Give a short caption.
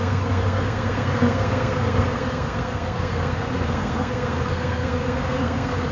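Honeybees buzzing in a crowd at a busy hive entrance.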